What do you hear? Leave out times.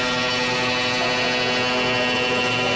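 Biesse Rover 35 CNC machining centre running its router spindle over a wooden door-frame part: a loud, steady whine over the machine's drone, with no breaks.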